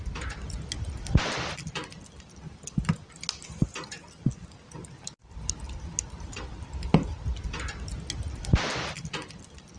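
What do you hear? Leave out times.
Wood log fire crackling: constant small snaps and ticks from the burning logs and embers.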